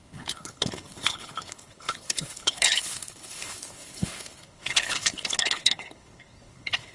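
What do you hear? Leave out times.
Dry bamboo sticks clacking and clattering against each other as they are handled and set down, in several short clusters of knocks with a brief hollow ring.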